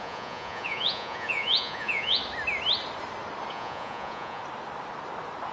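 Male northern cardinal singing: four quick rising slurred whistles in a row, starting about half a second in, over a steady background hiss.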